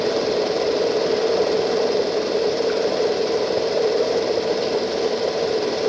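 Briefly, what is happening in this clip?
1913 Allis-Chalmers vertical triple-expansion steam pumping engine running steadily, a continuous mechanical din from its moving rods and valve gear.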